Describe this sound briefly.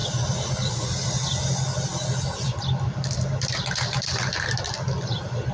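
Small hermetic refrigeration compressor running with a steady low hum under a steady hiss.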